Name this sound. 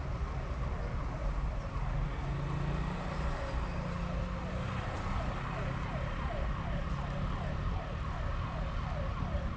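siren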